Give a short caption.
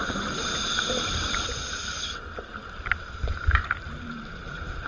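Underwater scuba dive sound.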